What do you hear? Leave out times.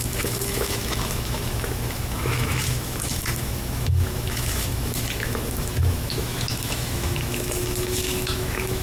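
Close-miked chewing and wet mouth clicks of someone eating soft tiramisu cake from a spoon, a steady run of small smacks and squishes.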